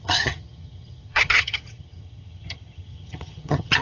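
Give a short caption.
Hand socket ratchet clicking in runs as a bolt is turned, with scattered knocks and clicks of the socket and extension being handled.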